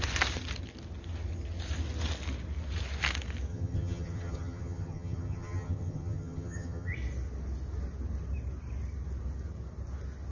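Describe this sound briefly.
Honeybees buzzing around their wooden hives over a steady low rumble.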